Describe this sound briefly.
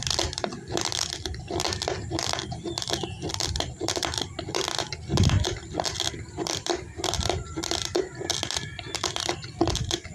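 Raw, uncooked rice grains being crunched and chewed close to the microphone.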